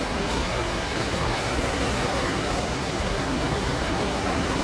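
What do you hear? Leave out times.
Steady rush of sea surf and wind.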